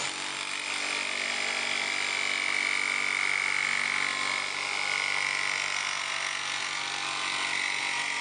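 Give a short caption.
Electric jigsaw fitted with a fine 24-teeth-per-inch metalwork blade, cutting acrylic sheet.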